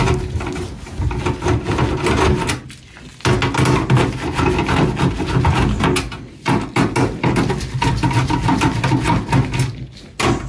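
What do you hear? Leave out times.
Screwdriver turning out the motherboard screws of a steel desktop PC case: scratchy rubbing with small clicks as the screws turn, and a few sharper knocks of metal on the chassis, in several separate stretches.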